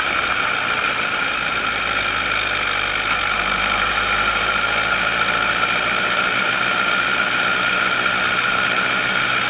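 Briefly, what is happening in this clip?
Motorcycle engine running at low town speed with steady road and wind noise; the engine note shifts a few times as it slows and picks up again.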